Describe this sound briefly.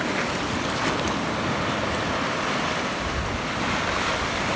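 Small sea waves washing in over a flat rocky shore and draining back through the foam.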